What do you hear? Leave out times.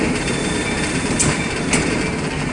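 TGM6V diesel-hydraulic shunting locomotive running slowly along the track: a steady diesel engine hum, with a few sharp clicks from the wheels over rail joints.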